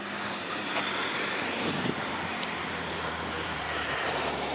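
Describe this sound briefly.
Street traffic noise.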